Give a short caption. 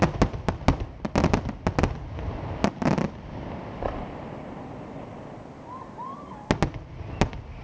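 Aerial fireworks display.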